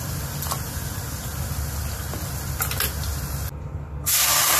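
A faint steady hum, then, after a brief drop-out near the end, water poured from a measuring cup into a pan, splashing in as a loud, even hiss.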